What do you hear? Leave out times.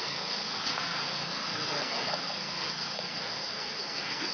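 Insects, likely crickets, keeping up a steady, high, even drone in the forest.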